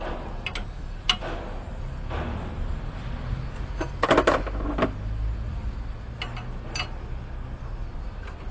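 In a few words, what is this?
wrench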